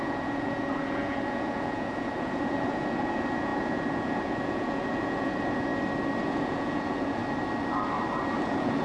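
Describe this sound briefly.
Steady machinery hum from a 225 m ro-ro passenger ferry lying alongside the quay while docking, several steady tones over an even drone.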